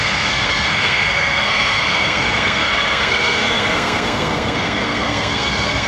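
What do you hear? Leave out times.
Boeing B-52H Stratofortress's eight TF33 turbofan engines running with a steady high whine over a rumble.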